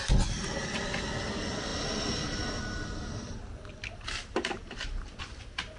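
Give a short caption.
Steady hiss of a pan of hot oil on a gas-cylinder burner.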